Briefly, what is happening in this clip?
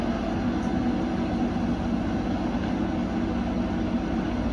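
Diesel engines of backhoe loaders running steadily under load while digging and loading dirt.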